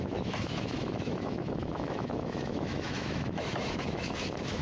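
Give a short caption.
Double-stack intermodal well cars of a freight train rolling past close by: the steady noise of steel wheels on rail, with many small clicks and clanks from the wheels and cars.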